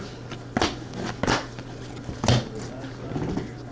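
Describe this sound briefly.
Baseball trading cards handled on a tabletop.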